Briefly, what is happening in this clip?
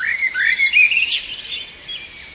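Songbirds singing, with quick chirps, short sweeping whistles and rapid trills overlapping in clusters.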